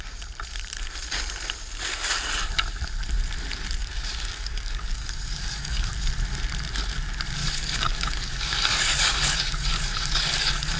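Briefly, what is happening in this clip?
A snowboard sliding and carving down packed snow, its base and edges scraping, with a steady low rumble of wind on the action camera's microphone.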